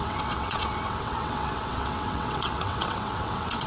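Computer keyboard typing: a handful of separate keystrokes in small clusters as a word is typed, over a faint steady hum.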